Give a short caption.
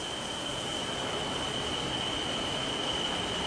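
Diesel locomotive arriving slowly at a platform and drawing past, its engine running with a deep rumble that grows louder.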